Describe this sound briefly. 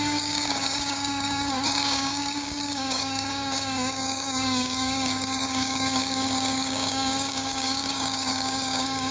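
MIG welding arc burning steadily as a bead is laid around a steel ring on thick steel plate: a continuous buzzing hiss over a steady hum.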